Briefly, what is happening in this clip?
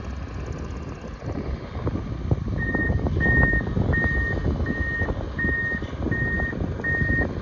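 Wheel loader's diesel engine running as it maneuvers.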